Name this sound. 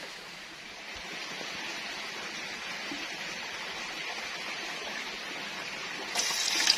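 deep frying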